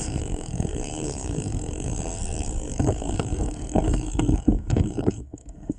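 Steady wind and water noise on a kayak. Then, from about two and a half seconds in, a run of heavy knocks and thumps as a freshly landed yellowfin tuna is subdued on the kayak.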